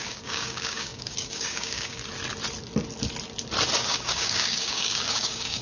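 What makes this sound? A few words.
plastic wrap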